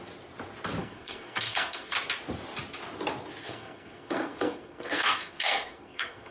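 Carrom striker and wooden carrom men clicking on the board: a series of separate sharp wooden clicks, the loudest pair about five seconds in.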